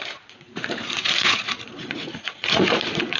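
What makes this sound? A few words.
bubble wrap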